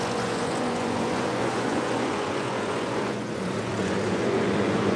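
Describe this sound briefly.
Several cruiser-class dirt track race cars' engines running together, pitch rising and falling as cars rev through the turns and pass by.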